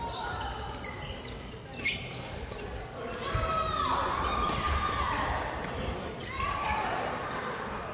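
Busy badminton hall: echoing voices, squeaks of shoes on the wooden court floor, and a few sharp hits, the loudest about one and a half seconds in.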